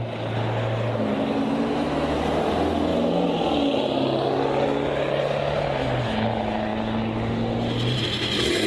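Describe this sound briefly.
Mercedes-Benz ML420 CDI's 4.0 V8 diesel (OM629) through a straight-piped exhaust with X-pipe, its catalysts, DPF and muffler deleted, accelerating hard with the engine note rising and falling through the gears.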